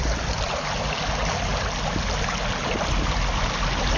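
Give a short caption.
Shallow river riffle running over gravel, a steady rushing of water.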